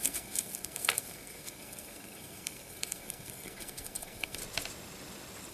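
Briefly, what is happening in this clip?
Light scratches, taps and rubs of close-up painting work on a small plastic model part.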